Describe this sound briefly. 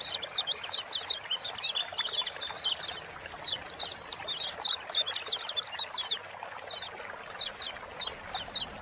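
Kecial kuning white-eyes giving busy, rapid 'ciak-ciak' chirps.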